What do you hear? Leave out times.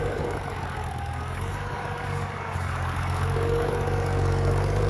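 Small diesel farm tractor engine running hard under load while pulling a heavily loaded trailer through soft, muddy field ground.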